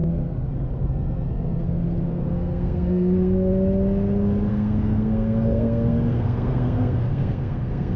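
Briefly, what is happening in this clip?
2004 Mazda RX-8's twin-rotor rotary engine under hard track driving.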